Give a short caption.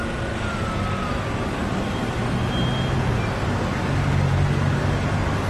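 Fire engine siren winding up in a rising wail.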